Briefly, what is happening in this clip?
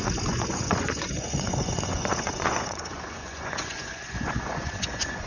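A 2020 Specialized Vado Turbo e-bike riding along a paved path.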